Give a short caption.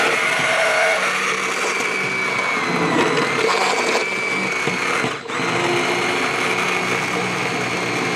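Handheld immersion blender running in a pot of hot peach sauce, puréeing it smooth, with a steady motor whine.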